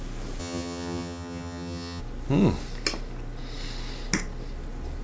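A metal fork clinking against a dinner plate: two sharp clinks about a second and a half apart, over a low steady hum. Just before the first clink, a short 'mm' from the eater falls in pitch.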